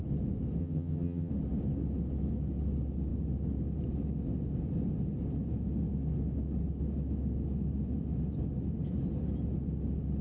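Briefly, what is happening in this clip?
Steady low rumble inside the cabin of an Airbus A320-family airliner climbing after takeoff: the jet engines at climb power together with airflow over the fuselage.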